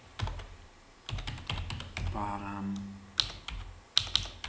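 Typing on a computer keyboard: irregular keystroke clicks, a quick run of them about one and a half seconds in, and sharper, louder ones near the end.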